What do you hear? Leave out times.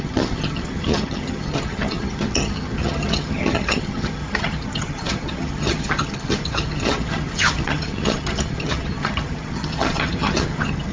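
Close-miked chewing of a mouthful of pan-fried noodles and vegetables, with irregular crunches and wet mouth clicks.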